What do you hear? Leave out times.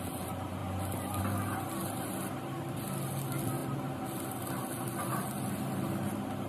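Metal-workshop noise.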